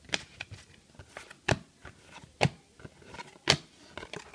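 2010-11 Panini Classics basketball cards being flipped through one at a time by hand, each card moved to the back of the stack with a sharp flick, about one a second, with fainter card rustles and clicks between.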